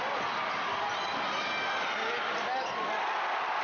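Basketball game sound in a gym: steady crowd noise with voices calling out, and a ball bouncing on the court.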